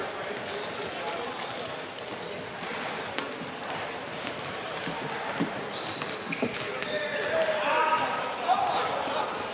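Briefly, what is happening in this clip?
Echoing gymnasium ambience: distant chatter of players carrying around the hall, with a few sharp thuds of dodgeballs bouncing on the hardwood floor.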